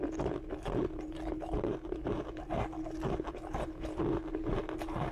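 Ice being crunched and chewed in the mouth, with sharp crunches coming irregularly about twice a second.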